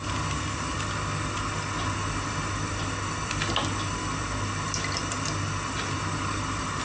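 Coconut oil poured in a thin stream into a non-stick frying pan: a faint, steady trickle with a couple of small ticks.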